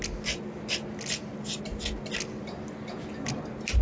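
Scissors snipping through brown fabric in a run of short, crisp cuts, about two or three a second. A dull low thump comes near the end as the fabric is handled.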